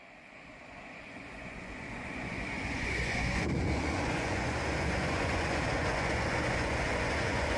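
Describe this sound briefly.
A Pendolino electric express train passing at speed beneath a bridge.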